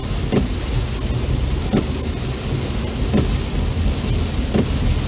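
Heavy rain on a moving car and the steady low rumble of driving on a flooded road, heard inside the cabin. Over it, the windshield wipers sweep with a short stroke about every second and a half.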